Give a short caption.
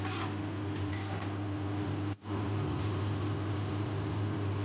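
A steady low hum.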